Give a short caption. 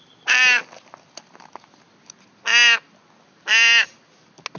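Raven calling over and over to be fed.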